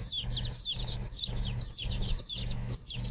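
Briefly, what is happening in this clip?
A crowd of Black Broiler baby chicks peeping without pause, many short high calls overlapping, over a steady low hum.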